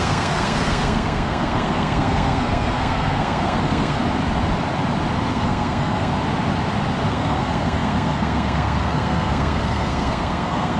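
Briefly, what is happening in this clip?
Rollover car wash's drying blowers running, a loud steady rush with a faint whine.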